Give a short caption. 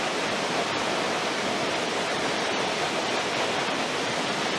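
A waterfall rushing steadily: an even, unbroken hiss of falling water.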